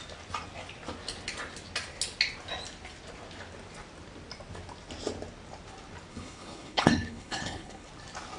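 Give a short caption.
German Shepherd–Chow Chow mix dog eating raw meat from a glass bowl: irregular chewing with scattered clicks and clinks of the bowl.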